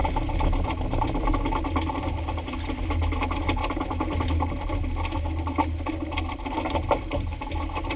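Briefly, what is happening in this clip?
Boat engine running steadily.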